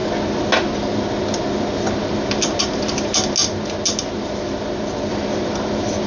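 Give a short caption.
Scattered small sharp clicks and taps of screws and nylock nuts being handled and threaded by hand into a 3D printer's heatbed, about a dozen at irregular intervals, over a steady low hum.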